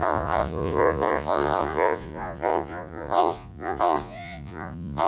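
A Kohati Gultair dog barking repeatedly in short, uneven bursts, about a dozen barks in quick succession.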